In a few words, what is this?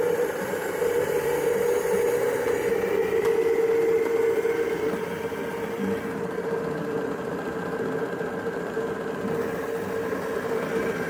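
model engine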